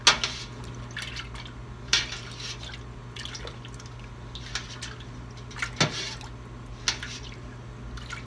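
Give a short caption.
A metal spoon stirring mozzarella curds in warm whey in a stainless steel stockpot, pressing them against the side of the pot to help them knit together. There is soft splashing and dripping of whey and irregular sharp clinks of the spoon against the pot, over a steady low hum.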